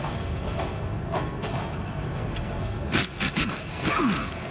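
Steel combination wrenches clinking several times about three seconds in as they are set on the front strut's bolts, over a steady low rumble.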